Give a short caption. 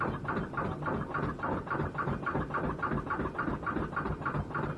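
1978 GMC Suburban engine cranking on the starter in a cold start at about 12 degrees with no choke.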